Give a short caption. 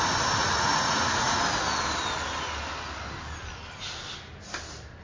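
Electric motor of a butt fusion welding machine's pipe facing cutter running free at full speed with a high whine.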